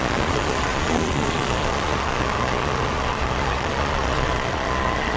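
Diesel semi trucks idling together, a dense steady rumble, with a faint steady horn tone held underneath that grows clearer near the end.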